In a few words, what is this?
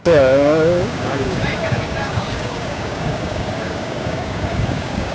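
surf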